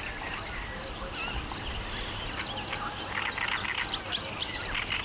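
Insects chirping steadily in a high, evenly pulsing trill. A few short chirps come in about three to four seconds in and again near the end.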